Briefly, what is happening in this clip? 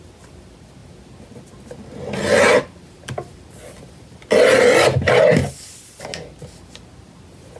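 Paper trimmer's blade sliding along its rail and cutting through sheets of paper.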